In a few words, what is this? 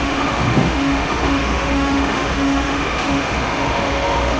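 plug handling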